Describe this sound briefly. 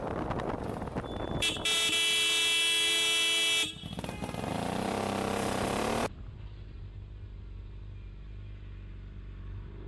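Vehicle horns sounding over motorcycle riding noise.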